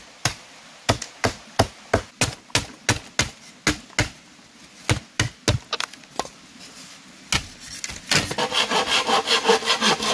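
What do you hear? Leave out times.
Wood being worked by hand.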